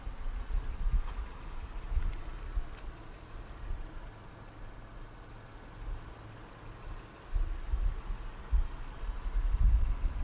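Wind buffeting the microphone: a low, gusty rumble that swells and fades, heavy at the start and again from about seven and a half seconds in.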